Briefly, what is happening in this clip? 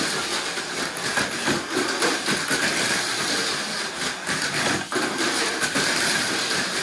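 Two Tamiya Mini 4WD Mach Frame cars racing on a plastic track: a loud, dense whine of small electric motors mixed with a constant clatter and clicking of rollers and wheels against the track walls.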